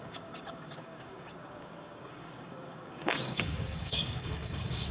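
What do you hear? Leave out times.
Baby macaque squealing in short, high-pitched squeaks.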